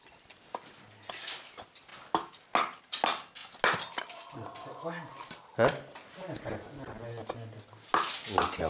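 A large knife chopping and splitting sticks of firewood into kindling: sharp wooden knocks, about one every half second and irregular, with a pause in the middle of the stretch.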